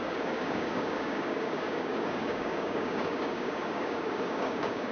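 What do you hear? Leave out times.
KiRo 59 series diesel railcar set running across a steel trestle viaduct: a loud, steady rumble of wheels and engine on the steel bridge, with faint scattered clicks from the rails.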